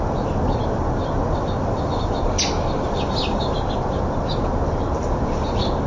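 Small birds chirping now and then, short high chirps with one louder chirp about two and a half seconds in, over a steady low background rumble.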